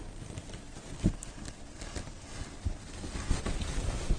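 Small rotary cutter rolling through embroidered tulle on a cutting mat: a faint scratchy cutting sound with a few soft knocks, a little louder about three and a half seconds in.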